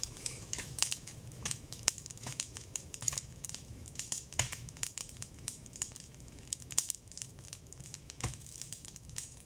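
A wood campfire crackling and popping with irregular sharp cracks, as it is stirred with a stick and throws sparks. It opens with a brief burst of TV-static hiss.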